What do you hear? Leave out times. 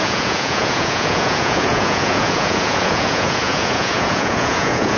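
Dense, unbroken crackling of firecrackers going off inside a burning Ravana effigy, loud and steady throughout.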